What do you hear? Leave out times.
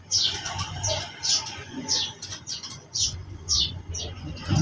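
A small bird calling over and over in the background.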